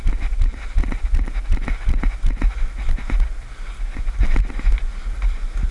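Running footsteps on a flat felt roof, about three a second, then irregular knocks and bumps of hands and feet on metal ventilation housings during a climb. Wind rumbles on the microphone throughout.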